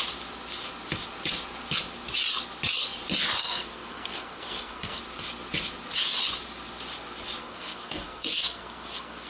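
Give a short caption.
A fork stirring broth into flour and shortening in a bowl, scraping and clicking against the bowl's sides in irregular strokes as the dumpling dough comes together.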